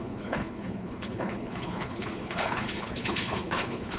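Two pet dogs playing and tussling over a bone: faint scattered clicks and a few short, brief noises over a low steady room hum.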